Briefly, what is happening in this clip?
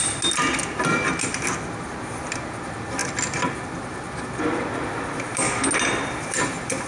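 Brake caliper and pads clinking and rattling as the rear caliper is worked back into place over new brake pads. There are irregular sharp metal clicks in several bunches, with short gaps between.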